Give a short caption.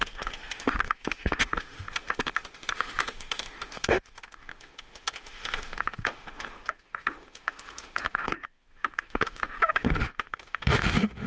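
Irregular crunching and crackling of footsteps through dry fallen leaves, mixed with clicks and knocks from handled gear and the wooden boards of a lookout tower.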